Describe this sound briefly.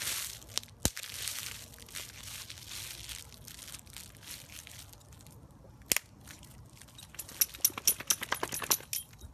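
Bubble wrap being handled and crinkled.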